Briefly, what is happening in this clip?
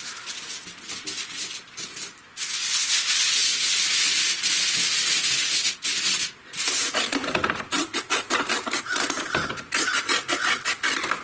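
Aluminum foil crinkling and rustling as it is pressed and smoothed over cardboard, with cardboard scraping.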